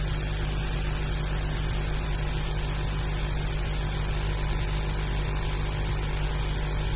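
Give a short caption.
Steady low hum and hiss from a blank soundtrack, with no recorded program sound; it runs loud and unchanged throughout.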